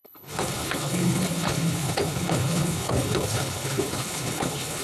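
About nine sharp, irregularly spaced knocks over a low steady hum, with the sound dropping out briefly near the start and again near the end.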